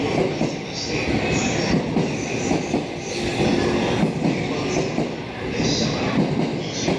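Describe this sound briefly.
285 series sleeper electric multiple unit pulling out and passing close by, its wheels clattering over the rail joints in a continuous run of clicks under a steady rumble.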